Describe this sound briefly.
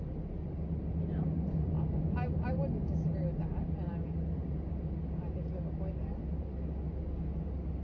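Road and wind noise inside a moving car's cabin with the sunroof and driver's window open: a steady low rumble with a low hum running through it, under faint talking.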